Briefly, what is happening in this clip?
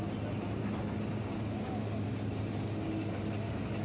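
Steady engine and road noise heard from inside a moving vehicle in traffic, with a constant low hum and a faint, steady high whine.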